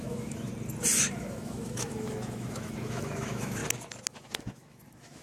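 Dogs moving about close by on concrete: a short breathy snort about a second in, then a handful of sharp clicks of claws on concrete, over a steady low hum that stops about four seconds in.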